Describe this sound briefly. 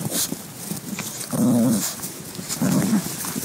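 Dogs growling in play while tugging on a toy, in short rough bursts repeated irregularly, fairly faint.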